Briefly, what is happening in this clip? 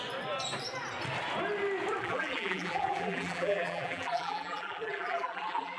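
Basketball bouncing on a hardwood gym floor during live play, amid indistinct calls and voices of players and spectators.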